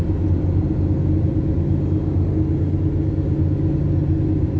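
Steady engine drone and road noise heard inside the cabin of a moving Toyota car, low and even throughout.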